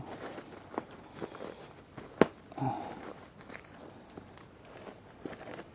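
A small clear plastic hardware bag being handled and pulled open with gloved hands: crinkling and rustling with scattered small clicks, the sharpest about two seconds in.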